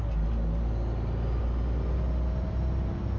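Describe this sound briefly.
Freightliner Classic XL semi truck's Detroit Diesel 12.7 engine running under way, heard inside the cab.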